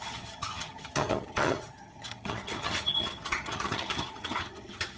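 Kitchen handling sounds: scattered knocks, clinks and short scrapes of cookware and utensils, busiest a little over a second in, with a brief high chirp about three seconds in.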